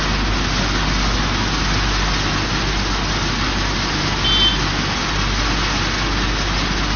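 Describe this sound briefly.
Wood pellet production line running: steady machinery noise with a constant low hum.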